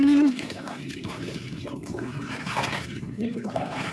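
Shallow seawater splashing and sloshing around feet wading through it: a continuous rush of small splashes.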